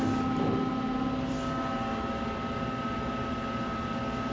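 Steady hum inside an Otis Series II elevator cab, with a constant low tone; a higher steady whine joins about a second in. Brief rustling near the start.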